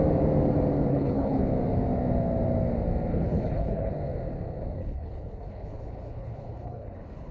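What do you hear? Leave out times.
Motorcycle engine on the move.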